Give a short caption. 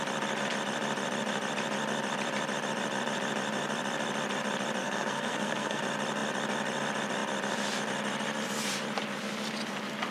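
Model train running on layout track: a steady hum and rumble of the motor and of the box cars' wheels rolling past.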